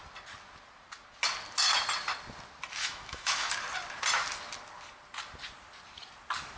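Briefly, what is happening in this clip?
A child's small bicycle rattling and scraping over a tiled floor in irregular bursts of clicks and scuffs.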